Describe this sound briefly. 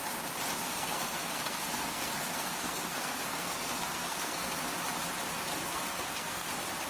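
Heavy rain pouring steadily: a dense, even hiss of rain falling on the pavement, lawn and roofs.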